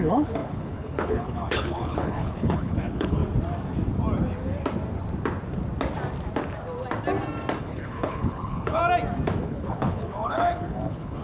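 Distant shouted voices across an open football ground, from players calling on the field, over scattered short knocks. A single sharp crack about one and a half seconds in.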